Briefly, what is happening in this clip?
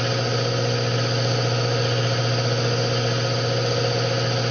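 Taig micro lathe's motor running steadily while turning a graphite rod.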